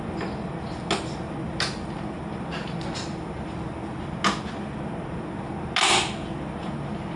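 Small clicks and knocks of parts being handled inside an open desktop PC case as the CPU fan is fitted back onto the processor, with one much louder sharp snap about five and a half seconds in, over a faint steady hum.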